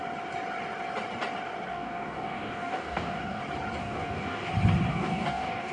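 Level-crossing warning bell ringing steadily as one unbroken tone, over the low rumble and occasional wheel clicks of a JR East 701-series electric train pulling away along the line.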